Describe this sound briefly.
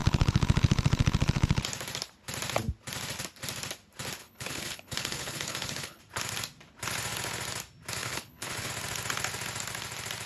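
Replica HK416D toy rifle firing on full auto.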